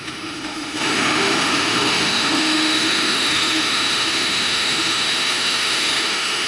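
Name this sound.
cordless drill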